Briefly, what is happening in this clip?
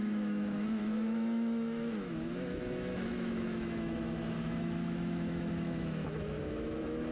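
Sportbike inline-four engine running under riding load, its pitch climbing with the throttle and dropping sharply at each gear change.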